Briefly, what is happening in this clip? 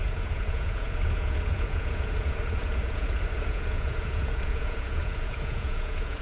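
Steady low underwater rumble in a large aquarium tank, with a faint steady hum above it.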